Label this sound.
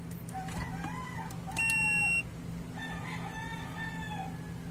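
rooster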